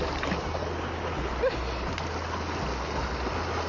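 Creek water running steadily over a small riffle of rocks and roots, with one brief short sound about one and a half seconds in.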